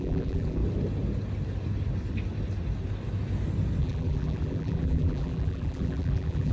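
A thunderstorm: heavy rain with a steady low rumble and no sharp thunderclap.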